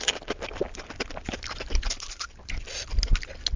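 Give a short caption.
Close-miked crunching and chewing of panipuri: crisp fried puri shells cracking in the mouth as they are bitten, as a run of many sharp crackles with wet mouth sounds.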